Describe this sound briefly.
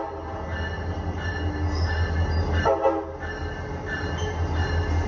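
CSX GP40-3 diesel locomotive passing close by, its engine giving a steady low rumble.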